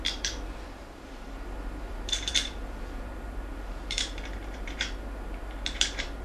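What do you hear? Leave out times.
Small metal clicks and clinks of washers and nuts being fitted onto the bolts at the pivots of a plywood linkage, in short clusters.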